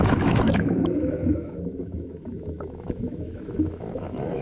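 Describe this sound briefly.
Underwater sound of a diver.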